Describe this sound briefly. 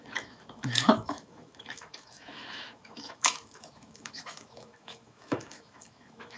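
A person biting and chewing chicken wings close to the microphone: faint chewing with many short, sharp mouth clicks and smacks scattered throughout.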